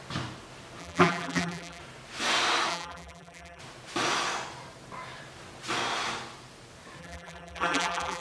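A man's forceful breaths under effort as he curls a heavy barbell: four hard rushes of breath, one every couple of seconds, one per repetition. Two sharp knocks come about a second in.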